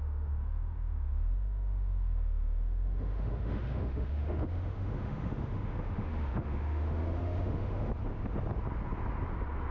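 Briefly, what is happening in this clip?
Toyota GR Yaris's turbocharged three-cylinder engine heard through its stock resonated exhaust with the gasoline particulate filter, close to the exhaust while driving.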